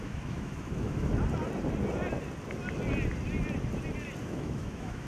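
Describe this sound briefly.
Wind buffeting an outdoor camera microphone.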